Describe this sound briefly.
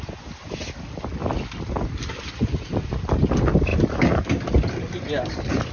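Wind rumbling on the microphone aboard a small open boat on choppy sea, with scattered short knocks.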